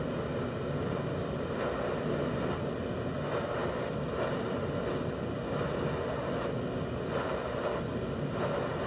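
Canister gas blowtorch burning with a steady rushing hiss, its flame playing on a steel screw; the sound cuts off suddenly near the end.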